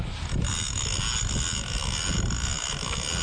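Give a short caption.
Large conventional sturgeon reel being cranked against a hooked fish.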